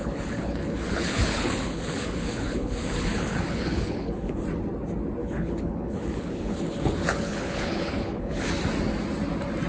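Soft rustling and rubbing of sweatpants fabric being handled and stretched at the elastic cuff, coming in a few swells, with two short ticks about seven seconds in.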